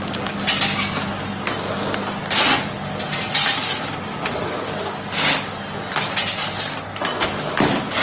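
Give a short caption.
Automatic vertical bag-forming chips packing machine running.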